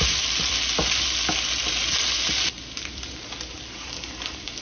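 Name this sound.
frying pan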